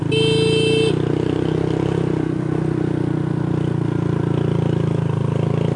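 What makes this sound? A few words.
motorcycle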